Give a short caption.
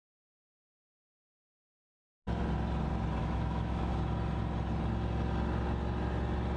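Short-track race truck engine heard from inside the cab at racing speed, its pitch falling as it lifts off and rising again as it accelerates, lap after lap.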